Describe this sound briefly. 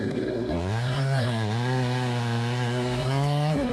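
Petrol chainsaw cutting through a coconut palm trunk.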